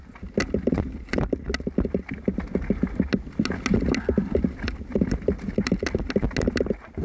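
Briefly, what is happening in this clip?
Mountain bike clattering down a rocky trail: a rapid, irregular run of sharp knocks and rattles as the tyres and bike hit the rocks, over a steady low rumble.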